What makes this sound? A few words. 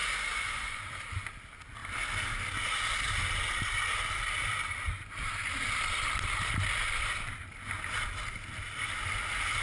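skis on snow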